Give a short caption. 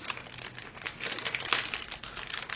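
An ice cream bar's wrapper crinkling and crackling in a rapid, irregular run as it is handled and peeled open.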